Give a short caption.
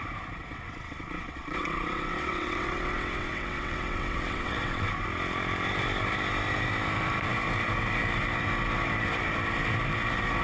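Dirt bike engine running on a trail ride, its revs rising and falling as the throttle is worked, with occasional sharp knocks.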